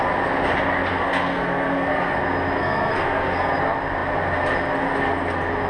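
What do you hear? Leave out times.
Gondola lift station machinery running with a steady low hum, with a few light clicks and knocks scattered through it.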